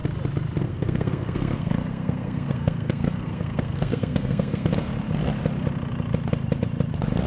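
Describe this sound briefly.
Trial motorcycle engines running at low revs and rising and falling with the throttle as the bikes climb and drop over rocks and roots, with scattered knocks and clatter from the bikes on the ground.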